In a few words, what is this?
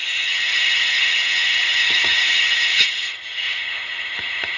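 model train sound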